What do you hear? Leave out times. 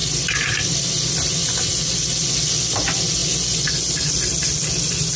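Butter sizzling on the hot plate of a mini waffle maker.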